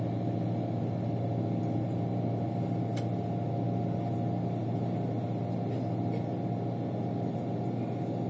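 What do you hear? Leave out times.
Bus engine and road noise heard from inside the cabin while cruising, a steady low drone that does not rise or fall, with two faint clicks.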